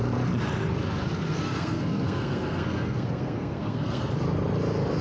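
Honda Forza 300 scooter's single-cylinder engine running at low speed, under a steady hiss of wind and road noise.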